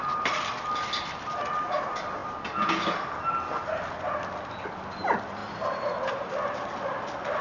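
Dogs whining and yipping, with a sharp falling yelp about five seconds in, over scattered crunching of paws on gravel.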